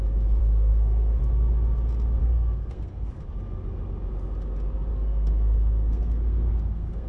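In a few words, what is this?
truck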